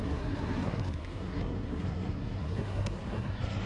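Steady low rumble of engine and road noise inside the cabin of a moving car.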